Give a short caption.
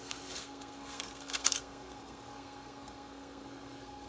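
A few short crinkles and clicks of parchment paper and a knife as a knife is pushed into a freshly baked loaf in a parchment-lined cast-iron skillet, to test whether the bread is done. Under them runs a steady low hum.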